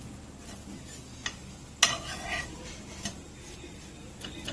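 Steel spatula scraping and knocking against a nonstick frying pan as slices of bread toasting in butter are flipped, with the loudest clack about two seconds in and lighter clicks after. A faint sizzle of the butter runs underneath.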